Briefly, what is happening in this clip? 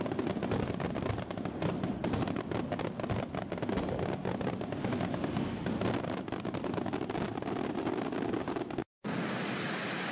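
A dense, continuous barrage of fireworks: rapid overlapping bangs and crackling.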